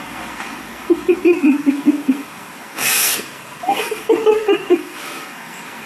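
A person giggling in two short runs of quick, pulsing laughs, with a sharp breath drawn in between them.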